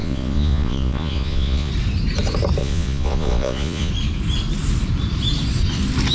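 Outdoor park ambience: small birds chirping now and then over a steady low rumble, with a few brief sharper sounds near the middle.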